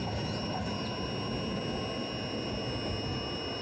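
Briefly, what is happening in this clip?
Steady high-pitched electrical whine from a JR EV-E301 'ACCUM' battery train standing at the platform.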